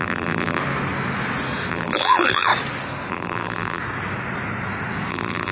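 A person coughs once, a single short voiced cough about one and a half seconds in, over steady background noise.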